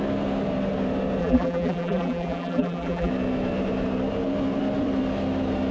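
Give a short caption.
Small jet boat's engine running hard at a steady high throttle under the heavy load of towing two boats, with rushing river water.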